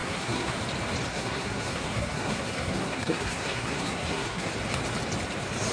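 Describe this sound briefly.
A steady rushing noise, with a few faint taps and clicks as the pots of a raksi still are handled and the joint between them is wrapped.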